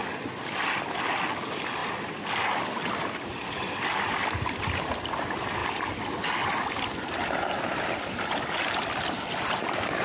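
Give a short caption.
Rubber boots wading through a flooded rice paddy.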